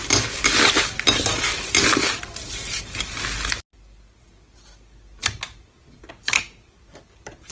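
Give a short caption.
Hands squeezing and kneading a crumbly green slime, a dense run of crackling and crunching.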